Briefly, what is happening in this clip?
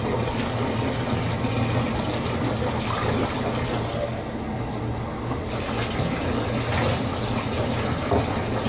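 Water running steadily in a bathtub while a wet dog is rinsed, water poured over it from a plastic cup.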